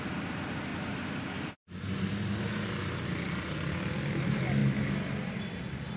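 Steady outdoor vehicle noise, with a low engine hum that comes in after the sound drops out briefly just under two seconds in.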